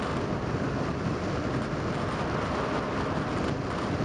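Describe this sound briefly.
Steady, loud rumbling noise of a boat under way on open water: wind buffeting the microphone, with water noise from the moving hull.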